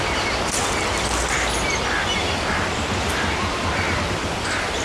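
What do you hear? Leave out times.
Outdoor ambience.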